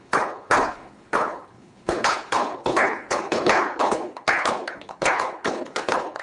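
A few people clapping their hands: slow single claps about a second apart at first, quickening after a couple of seconds into a steady run of claps several a second.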